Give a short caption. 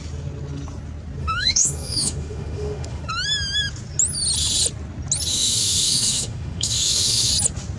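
Baby macaque crying.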